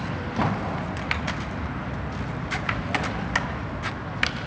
a bunch a skateboarders doing their tricks in the empty pool of the fountain.
Poznan, Poland, 2 March 2014, 15:00